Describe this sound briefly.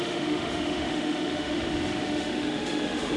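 Steady air-conditioning hum with a constant low tone, and a handful of scattered light clinks of metal tweezers against the plate as garnish is set on the tartare.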